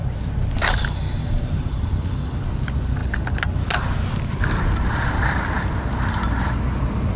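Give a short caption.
A cast and retrieve with a Zebco push-button spincast reel.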